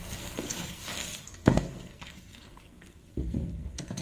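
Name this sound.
kitchen tap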